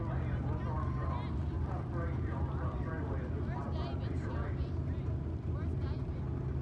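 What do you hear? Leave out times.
Steady low engine drone from vehicles idling on a stopped dirt track, under indistinct crowd chatter.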